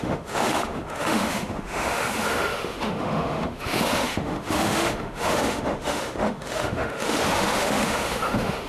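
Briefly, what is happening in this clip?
PIR foam insulation board edged with foil-backed foam tape being pushed into a timber stud cavity: irregular rubbing and scraping of foam and foil against the wood, with short sharp scrapes and knocks throughout as the tape is squeezed to close the gap around the board's edges.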